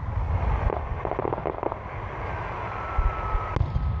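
Aerial fireworks shells bursting: a sharp pop about a second in, a quick run of crackles, then one loud bang near the end.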